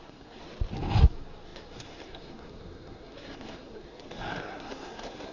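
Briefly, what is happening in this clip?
Honey bees buzzing with a steady low hum from an opened nuc box of frames.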